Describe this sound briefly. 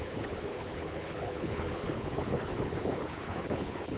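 Open-sided safari truck on the move: a steady rumble of engine and road noise, with wind buffeting the microphone.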